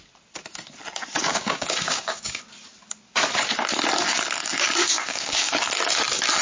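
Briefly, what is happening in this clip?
Clear plastic blister of a Hot Wheels package being pulled apart and handled, crackling and crinkling in three long stretches with a few sharp clicks in between.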